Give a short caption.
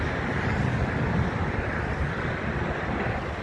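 Wind buffeting the phone's microphone, a steady gusty rumble and hiss with no clear engine note.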